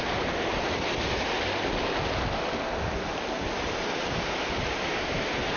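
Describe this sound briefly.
Surf of the incoming tide breaking and washing over a gravel beach, with wind rumbling on the microphone.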